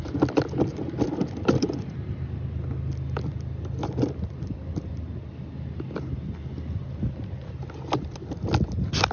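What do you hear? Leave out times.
Diesel locomotive engines of a freight train running with a steady low drone.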